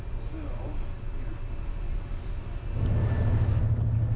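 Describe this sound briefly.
Steady low rumble and hum of a ship's engines and bridge equipment, with faint voices.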